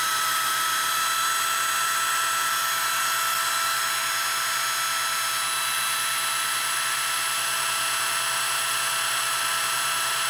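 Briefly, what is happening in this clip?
Electric drill running flat out, driving a small wind generator's shaft at about 1950 RPM, the top speed it can reach; a steady, unchanging high whine.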